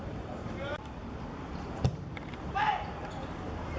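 Outdoor football match sound: a single sharp thud of a ball being kicked about two seconds in, followed by a short shout from a player, over steady background noise from the pitch.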